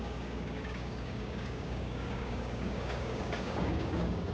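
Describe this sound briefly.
Tracked demolition excavators' diesel engines running steadily, with scattered clanks and crunches as a grab handles scrap metal and rubble.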